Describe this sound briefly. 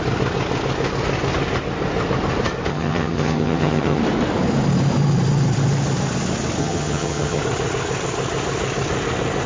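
A diesel-hauled passenger train's coaches clatter past at speed, their wheels clicking over the rail joints. The tail of the train.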